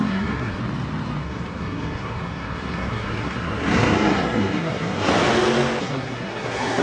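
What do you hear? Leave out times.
Monster truck engine revving in several loud surges, its pitch climbing and falling with each throttle blip.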